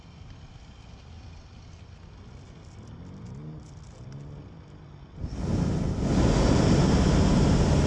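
Hot air balloon's propane burner firing overhead: a loud, steady blast that starts suddenly about five and a half seconds in and keeps going. Before it, only faint wind and background.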